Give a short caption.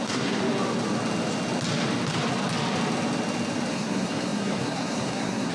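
Steady hum of a gymnasium hall during a lull in a basketball game.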